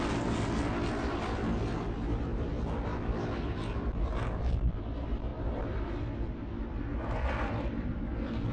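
Blue Angels F/A-18 fighter jets flying by, their jet engines making a loud, continuous roar with a deep rumble. It is loudest near the start and eases slightly.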